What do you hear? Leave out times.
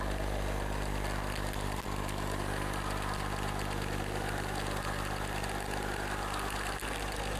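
N scale model train running along its track, heard as a steady electric buzz and hum that holds one pitch, with a few faint sharp clicks at irregular moments.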